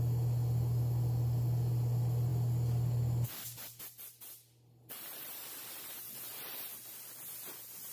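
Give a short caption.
Gravity-feed spray gun spraying clear coat: a steady hiss of air and paint in several passes, each broken by a brief stop as the trigger is let off. Before and after the spraying there is a steady low hum.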